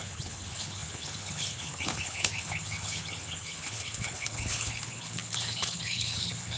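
Outdoor wildlife ambience: high, quick falling chirps repeated several times a second, over a steady high whine, with a few light footsteps through grass.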